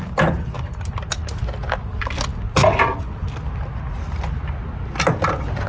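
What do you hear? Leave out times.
Scattered clinks and knocks of metal tools being handled against a metal parking lot light fixture, with a few sharper knocks among them.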